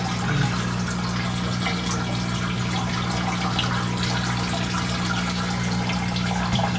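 Steady room background: a low, even electrical hum with a faint trickle of running water.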